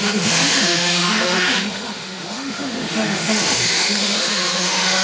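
Two-stroke 125cc underbone race motorcycles running at high revs along the circuit, their engine pitch rising and falling as they pass. The passes are loudest about half a second in and again from about three and a half seconds in.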